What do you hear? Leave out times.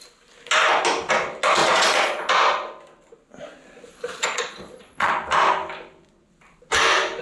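Irregular metallic clinks and clatter of steel bolts, washers and suspension hardware being handled and fitted into a lower control arm's mounts.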